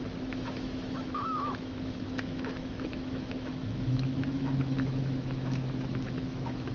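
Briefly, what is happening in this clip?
Newborn kitten suckling from a feeding bottle: scattered soft wet clicks and smacks over a steady low hum and hiss.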